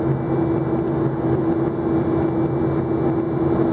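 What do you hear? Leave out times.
Steady cabin noise inside a jet airliner in flight: an even rushing drone of engines and airflow with a constant low hum.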